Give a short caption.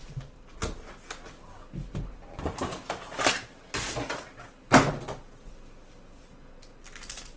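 Cardboard trading-card hobby boxes being handled and set down on a desk mat by gloved hands: a string of light knocks and scuffs.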